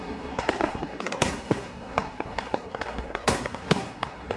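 Fireworks display going off: an irregular run of bangs and crackles, several a second, some much louder reports among them.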